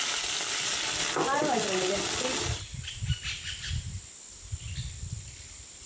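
Hot tempering oil with mustard seeds, shallots and curry leaves sizzling loudly as it is poured into a pan of snail curry. The hiss cuts off about two and a half seconds in, followed by soft scrapes and knocks of a ladle stirring the curry. A brief high call sounds about a second in.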